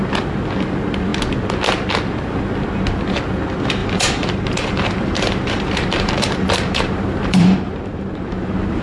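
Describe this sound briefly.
Rubik's Cube being turned by hand.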